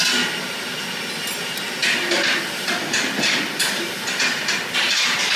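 Irregular short scrapes and rustles of hands handling a thick rubber cable and wire connectors beside a combine harvester's battery, the loudest shortly after the start and about four and a half seconds in.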